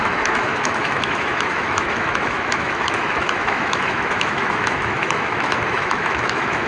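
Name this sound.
applause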